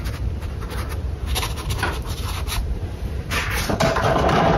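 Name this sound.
paintbrush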